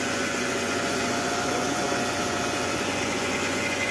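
2008 Subaru Impreza's flat-four boxer engine idling steadily with the hood open, shortly after a cold start at −30 °C; the revs have already dropped from the fast cold idle. A thin steady whine runs over the engine noise.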